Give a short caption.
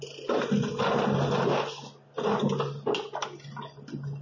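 Irregular metal clicks and clinks of a socket and extension being handled and fitted in an engine bay, onto a diesel glow plug.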